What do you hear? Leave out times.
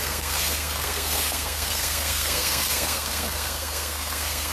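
Running water pouring steadily into a large basin, splashing as minari (water dropwort) is rinsed in it, over a steady low hum.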